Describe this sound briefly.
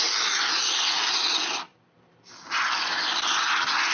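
Aerosol can of Gaps & Cracks expanding spray foam hissing as foam is dispensed through its straw nozzle.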